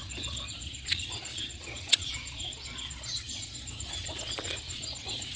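Outdoor ambience of small birds chirping over a steady, evenly pulsing insect trill. Two sharp clicks about a second apart, the second the louder.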